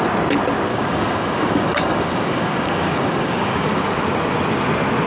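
Steady outdoor noise of wind and distant road traffic, broken by two sharp clicks: one under half a second in and another a second and a half later.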